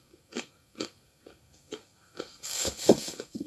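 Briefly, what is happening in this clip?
Biting and chewing a lump of Alenka edible chalk close to the microphone.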